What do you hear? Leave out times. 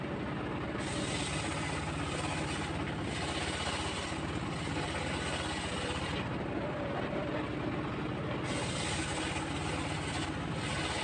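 Homemade engine-driven table circular saw ripping a mahogany plank lengthwise: a steady engine drone under the high hiss of the blade in the wood. The cutting hiss drops out briefly several times as the plank is fed through.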